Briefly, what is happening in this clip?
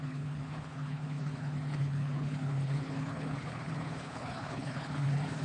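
UAZ off-roader's engine running steadily as it drives through a river ford, water splashing around its wheels.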